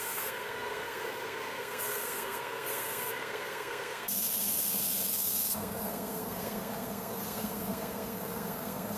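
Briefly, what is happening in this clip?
Compressed-air paint spray gun hissing over the steady hum of paint-booth fans.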